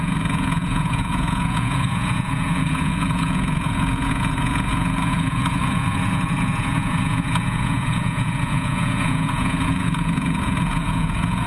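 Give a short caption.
Motorcycle engine running steadily at low riding speed, heard from on board the bike.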